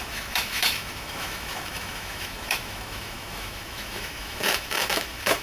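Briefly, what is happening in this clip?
Static hiss and crackle from the loudspeaker of an old Astor valve radio as its controls are turned.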